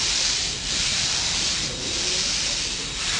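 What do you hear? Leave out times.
Steam locomotive Southern Railway 630, a 2-8-0 Consolidation, working with its cylinder cocks open.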